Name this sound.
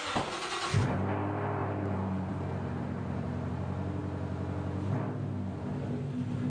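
car engine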